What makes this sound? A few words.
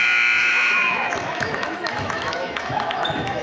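buzzer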